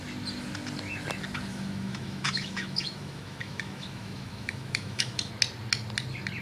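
Male budgerigar warbling in short chirps and clicks, busier in the second half, over a steady low hum.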